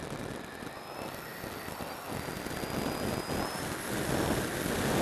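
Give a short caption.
Rushing airflow and the high whine of a Radjet model jet's 3800kv brushless motor driving a 5x5 propeller, picked up by a keyfob camera mounted on the plane.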